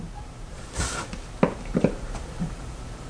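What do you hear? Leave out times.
Hands adjusting the screws of a plastic wall outlet cover plate, turning them until the slots sit horizontal: scattered small clicks and scrapes.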